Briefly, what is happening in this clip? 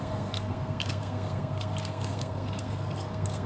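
Metal fork cutting and picking up pieces of chee cheong fun (soft rice noodle rolls) on a plastic sheet, giving small irregular clicks, taps and scrapes over a steady low hum.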